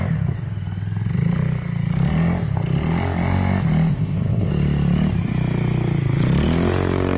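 Sport quad ATV engine revving up and down again and again under throttle as the quad churns through deep snow.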